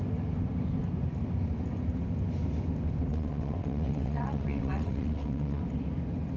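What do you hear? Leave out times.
Cummins ISL9 diesel engine of a 2011 NABI 416.15 (40-SFW) transit bus with a ZF Ecolife six-speed automatic, heard from on board, running steadily with a loud low drone.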